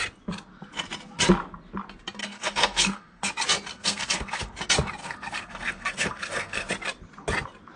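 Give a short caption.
A scraper rasping over the steel shell of an M42 helmet in quick repeated strokes, taking off paint softened by paint stripper.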